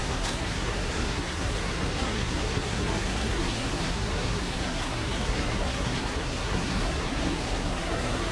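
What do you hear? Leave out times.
Steady, loud rush of fast-flowing water from the river and falls.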